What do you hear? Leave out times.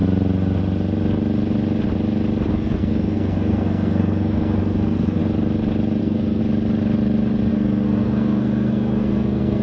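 Kawasaki Ninja 400 parallel-twin engine running at steady cruising revs, heard from on the bike.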